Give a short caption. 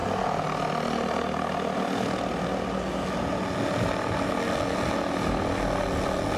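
MD 530F helicopter's turbine engine and five-blade main rotor running steadily as it hovers and moves slowly overhead with a load slung on a line.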